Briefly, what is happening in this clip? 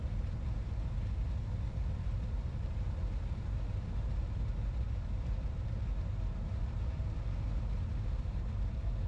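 Steady low rumble of a Class 187 (Bombardier TRAXX) electric locomotive under way, heard inside its driver's cab, with a few faint steady tones above it.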